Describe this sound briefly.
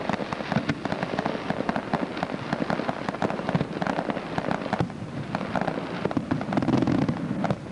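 Fireworks going off: a dense, continuous crackle of many sharp pops.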